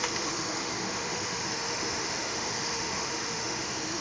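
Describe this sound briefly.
Nasi goreng stir-frying in a wok over a gas burner: a steady hiss of the flame and the frying rice, with a few sharp clinks of the metal spatula against the wok.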